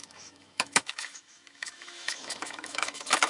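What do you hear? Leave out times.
Ratchet clicking in quick runs as it turns a 10 mm socket on two extensions to undo the hood latch's bottom screw.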